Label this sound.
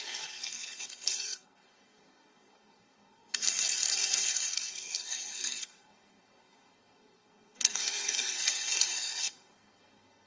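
arc welder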